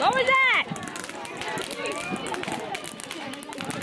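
A person's loud, rising-and-falling exclamation in the first second, then the steady crackling of a ground fountain firework spraying sparks on the pavement, with faint voices behind it.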